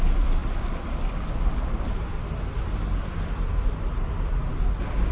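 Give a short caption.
Steady outdoor town ambience: a low rumble with an even hiss.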